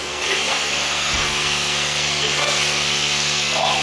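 A steady mechanical hum made of several fixed tones, with a single low thump about one and a half seconds in.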